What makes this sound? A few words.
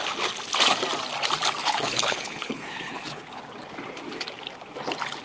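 fish splashing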